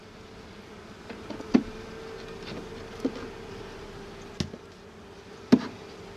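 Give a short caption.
Honeybee colony buzzing with a steady hum from the open hive, with about six short sharp knocks of wooden hive frames as they are lifted and moved.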